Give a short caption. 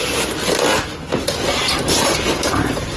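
A sewing machine being pulled out of its white polystyrene foam packing.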